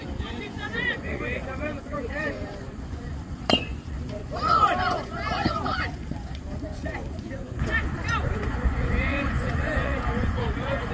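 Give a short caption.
Scattered shouts and chatter from baseball players and spectators across the field.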